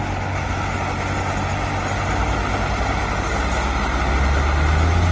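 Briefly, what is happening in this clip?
Heavy machinery diesel engine running steadily, its pitch stepping up and down several times.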